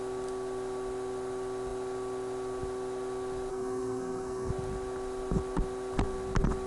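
Steady hum of several fixed tones from the running Philips 922 tube radio's speaker, turned up. From about four seconds in, a run of irregular knocks and clicks joins it, loudest about six seconds in.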